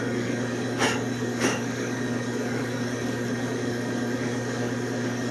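Steady low machinery hum, with two light knocks about a second and a half and one and a half seconds in as parts are handled.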